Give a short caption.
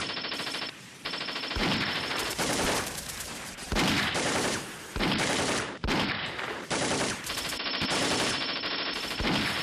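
Gunfire in a long exchange: repeated bursts of automatic fire.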